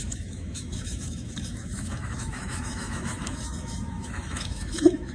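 Toothbrush bristles scrubbing back and forth over a monkey's teeth, a soft rubbing over a steady low rumble. One short, loud blip comes about four and a half seconds in.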